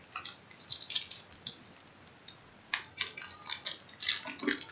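Foil trading-card pack being torn open, the wrapper crinkling in short crackles, in two spells with a lull a little under halfway through.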